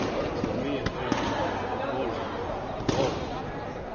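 Several sharp thuds on a background of overlapping voices in a large hall: one just after the start, two close together about a second in, and one about three seconds in.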